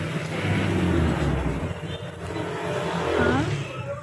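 A motor vehicle's engine rumbling as it passes, loudest about one and a half seconds in, then fading.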